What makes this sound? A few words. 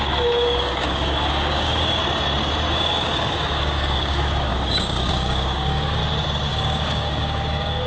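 truck engine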